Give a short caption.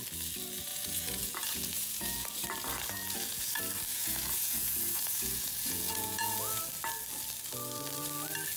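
Sausages sizzling in a steel frying pan over a wood fire, with metal tongs clicking against the pan and a metal bowl as the sausages are turned and lifted out.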